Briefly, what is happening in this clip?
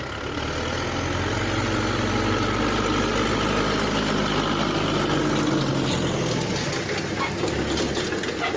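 Massey Ferguson farm tractor's diesel engine running steadily while pulling a disc harrow through field soil.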